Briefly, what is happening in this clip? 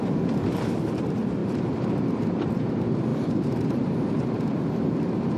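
Airbus A330's twin turbofan engines at takeoff thrust, heard inside the cabin through takeoff and the first climb.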